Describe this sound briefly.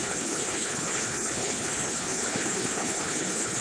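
EGO 56-volt cordless pressure washer running on its turbo setting, its high-pressure water jet from a 15-degree nozzle spraying onto concrete and a painted panel: a steady, even hiss of spray.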